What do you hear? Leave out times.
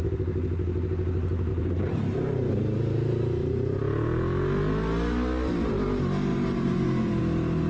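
Yamaha MT-03's 321 cc parallel-twin engine running loud through an SC-Project full carbon exhaust under way.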